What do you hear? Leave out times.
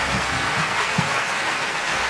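Theatre audience applauding steadily.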